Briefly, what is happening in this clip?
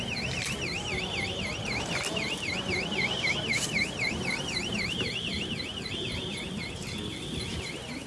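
Car alarm going off continuously: a fast, high warbling tone with bursts of a steady higher tone cutting in and out above it, over low background noise and a few sharp clicks.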